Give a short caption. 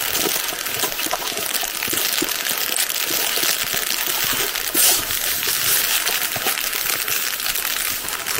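Footsteps crunching in packed snow at a steady walking pace, under a faint steady hiss.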